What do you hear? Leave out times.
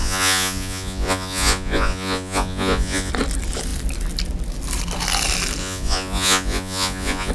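Close-miked crunching and chewing of deep-fried, crumb-coated sticks.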